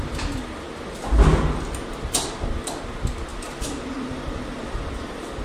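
Hands and a utility knife cutting and tearing an old string pocket net off a snooker table's metal pocket iron: scattered scrapes, snips and clicks, with a heavy thump about a second in.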